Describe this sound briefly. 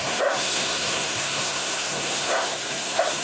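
Steam hissing steadily from the departing USATC S160 2-8-0 locomotive 2253 as its train of carriages rolls out of the station.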